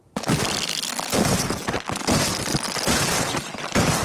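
Footsteps crunching and cracking through the ice crust on snow, starting abruptly about a third of a second in and going on loudly.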